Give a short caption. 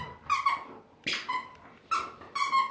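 A golden retriever chewing a toy.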